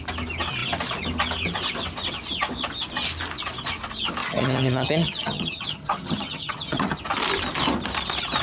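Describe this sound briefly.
Chickens and chicks calling in their coops.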